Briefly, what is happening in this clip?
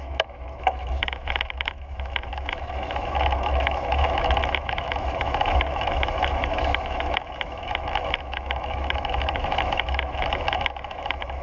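Steady rumble and rolling noise of a GoPro Hero3+ travelling quickly along an asphalt path, with scattered short clicks and rattles.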